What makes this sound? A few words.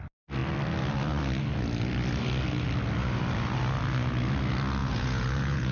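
engine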